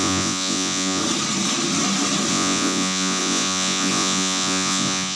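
Water running steadily into a plastic bucket, a loud even rush that cuts off suddenly at the end.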